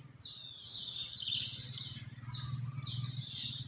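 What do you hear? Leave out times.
Birds chirping in quick, repeated calls over a steady high-pitched drone.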